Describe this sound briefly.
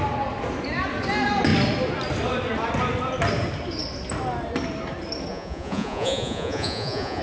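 Basketball game in a gym: the ball bouncing on the hardwood floor, short high squeaks from sneakers, and voices of players and spectators calling out, all echoing in the large hall.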